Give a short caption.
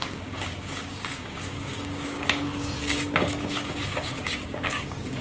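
Spatula stirring a thick rice-flour and egg batter in a plastic bowl: irregular soft taps and wet scrapes against the bowl's side.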